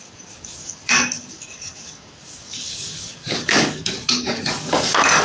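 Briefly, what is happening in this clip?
Irregular clinks, scrapes and knocks of metal and wooden gear being handled, in uneven clusters with short pauses.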